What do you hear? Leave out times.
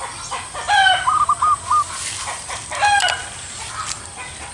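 Zebra doves calling.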